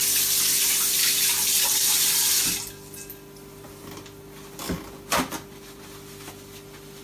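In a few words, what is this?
kitchen faucet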